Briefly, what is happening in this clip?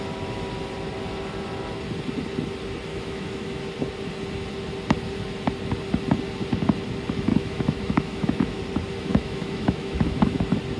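Fireworks bursting.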